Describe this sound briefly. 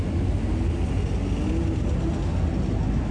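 Busy city street ambience: a steady low rumble of traffic mixed with crowd noise.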